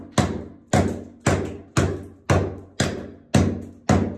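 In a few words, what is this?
hatchet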